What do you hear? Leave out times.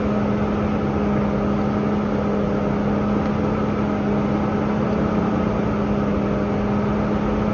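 A car engine idling outside the house, heard indoors as a steady, unchanging hum.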